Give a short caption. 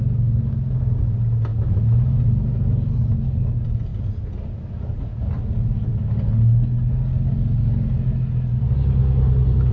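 Toyota FJ Cruiser's 4.0-litre V6 engine working the vehicle slowly through deep sand ruts, its note rising and falling as the throttle is fed on and eased off.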